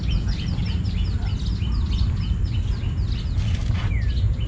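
Birds chirping: a quick series of short, downward chirps, about three or four a second, over a steady low rumble.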